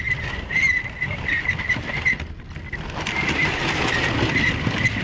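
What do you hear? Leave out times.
Small electric toy-train motor whining steadily, with the wheels rattling on plastic track, heard up close from on board the LEGO train.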